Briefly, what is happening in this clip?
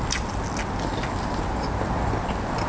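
A person chewing and crunching raw vegetables close to a clip-on microphone, with scattered small clicks and crackles over a steady hiss.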